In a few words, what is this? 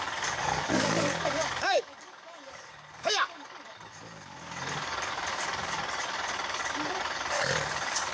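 tiger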